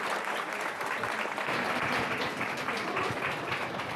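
Audience applauding, many hands clapping at once, fading slightly near the end.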